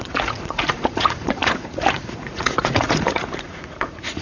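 Plastic gallon jug of water being shaken by hand to mix in pH Up. The thin plastic crackles and knocks irregularly as the water sloshes in the jug's small air space.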